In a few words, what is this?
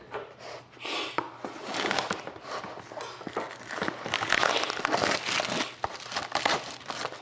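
plastic wrap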